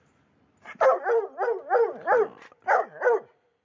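A tricolour coonhound baying in a run of wavering, rising-and-falling howled notes. It starts about a second in, pauses briefly, then ends with a short second bout. It is demanding to be fed.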